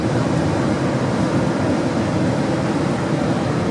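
Ocean surf breaking on the beach: a steady wash of noise with a faint steady hum underneath.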